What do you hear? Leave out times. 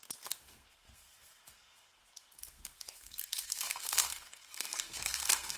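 Foil trading-card pack wrapper being torn open and crinkled by hand, in two spells of crackly rustling with a quieter lull between them.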